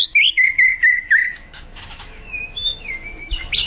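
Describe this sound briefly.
White-rumped shama singing loud, varied phrases of sweeping whistles and rapid trills.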